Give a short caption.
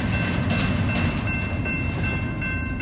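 Double-stack intermodal freight train rolling past close by: a steady rumble of steel wheels on the rails, with a steady high-pitched squeal over it.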